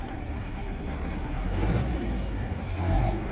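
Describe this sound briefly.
Farm tractor's diesel engine running under load as it moves a trailer heaped with soil.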